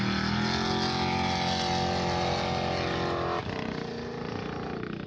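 Formula Offroad car's engine at full throttle, launching up a steep sand hill climb. Its pitch rises at the start and holds high. About three and a half seconds in it drops off suddenly to a quieter, lower note.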